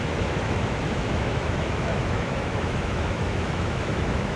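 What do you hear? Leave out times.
Steady roar of heavy ocean surf, with wind rumbling on the microphone.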